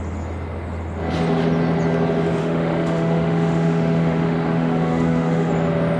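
Outdoor street ambience with a steady vehicle hum. About a second in, the sound changes abruptly to a louder, steady drone of constant pitch that holds to the end.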